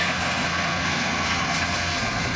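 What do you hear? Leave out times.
Tractor engine and round baler running steadily while baling straw, a continuous low drone.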